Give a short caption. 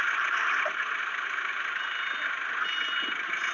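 Forklift engine running steadily as a steady hiss.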